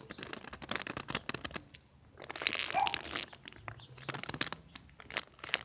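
Plastic bag of cornstarch crinkling and rustling as it is tipped and shaken, the powder pouring out into a plastic lid, with many small clicks and crackles in two longer rustling spells.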